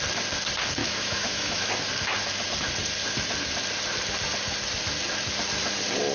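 Meat juices poured from a tray over a whole lamb roasting on a spit above wood coals, sizzling steadily, with a few sharp crackles.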